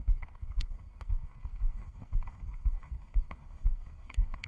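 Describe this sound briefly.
Footsteps of someone walking over grass while carrying the camera.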